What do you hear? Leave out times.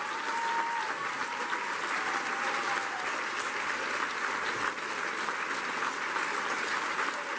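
Theatre audience applauding.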